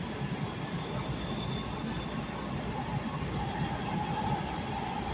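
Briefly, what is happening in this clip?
Metro K Line light rail train running, heard from inside the car: a steady low rumble of wheels on track.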